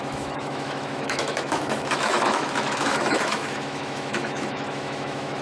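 A steady droning hum, with a stretch of clinking and rustling about one and a half to three and a half seconds in from a thin metal chain and red plastic cords being handled.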